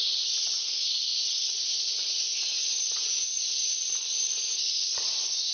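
Dense, steady high-pitched twittering of swiftlets inside a swiftlet house, mixed with the recorded swiftlet call played over loudspeakers to lure the birds in. A single knock comes about four and a half seconds in.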